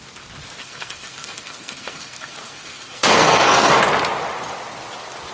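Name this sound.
gunshot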